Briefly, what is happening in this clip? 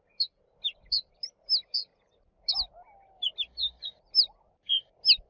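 Ortolan bunting calling.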